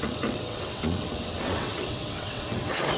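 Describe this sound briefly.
Handling noises on a sheet-aluminum boat floor: a few light knocks and scrapes.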